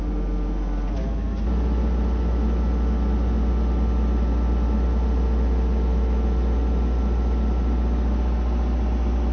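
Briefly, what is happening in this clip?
Caterpillar 304CR mini excavator's diesel engine running steadily while the machine works its arm and grapple.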